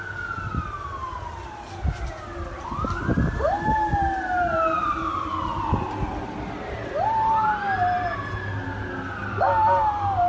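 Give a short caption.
Fire truck sirens wailing, several at once, rising and falling and overlapping.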